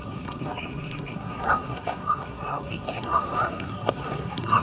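Mute swan cygnets peeping: many short, soft, arched calls, one after another every half second or so.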